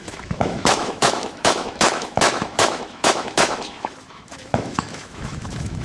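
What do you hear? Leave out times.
Gunshots from a competitor's firearm on a 3-gun match stage: two quick strings of shots, about six.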